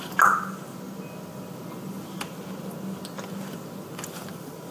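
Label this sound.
knock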